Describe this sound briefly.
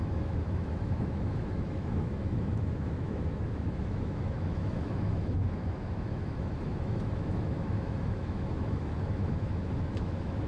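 Steady road rumble of a car travelling at highway speed, heard from inside the car.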